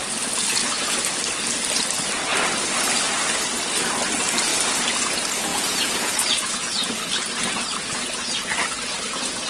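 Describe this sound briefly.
Water sprinkling steadily from a plastic watering can onto garden soil and plants.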